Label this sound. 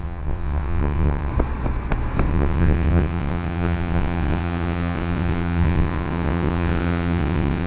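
garbage truck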